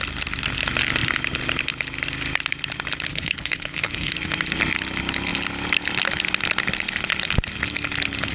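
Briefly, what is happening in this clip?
Raindrops striking the camera housing in a dense, rapid clicking, with the Ducati Hypermotard's V-twin engine running faintly underneath, its pitch rising and falling with the throttle through the bends.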